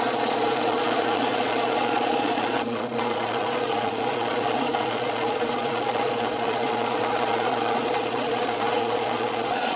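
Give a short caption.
Drill press spinning a wire wheel brush against a wrought-iron froe blade, scrubbing off surface rust: a steady scrubbing hiss over the motor's hum.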